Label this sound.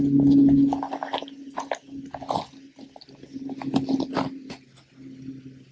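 pouch handling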